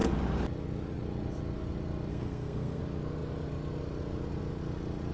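A small engine on the boat running steadily at a constant speed, an even hum with a fine low pulsing.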